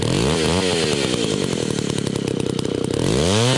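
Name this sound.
chainsaw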